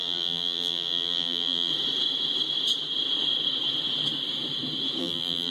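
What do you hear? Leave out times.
Empty open-top coal cars of a freight train rolling past.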